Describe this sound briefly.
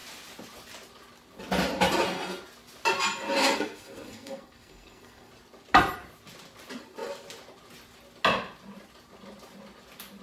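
Pots and pans clattering, with a few sharp knocks as cookware is taken out and set down.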